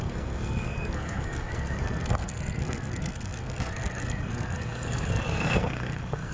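Motorcycle engine running steadily while riding along a road, heard as a constant low rumble.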